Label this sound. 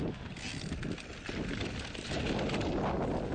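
wind noise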